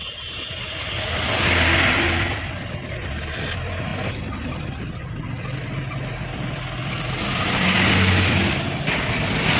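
Truck engine and road noise heard from inside the cab while driving, a steady low rumble that swells about one and a half seconds in and again near the end as the engine pulls harder.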